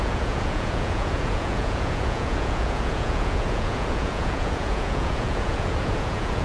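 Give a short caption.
Waterfall: a steady, even rush of falling water, heaviest in the low end.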